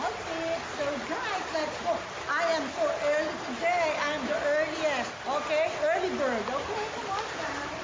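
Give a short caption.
A woman talking over the steady splashing of an indoor fountain.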